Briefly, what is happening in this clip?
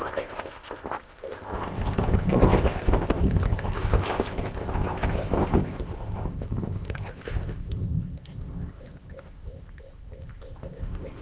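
Water lapping and splashing around a kayak, with wind rumbling on the microphone, in several abruptly cut segments.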